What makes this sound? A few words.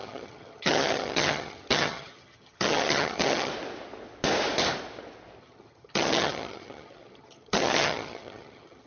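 fireworks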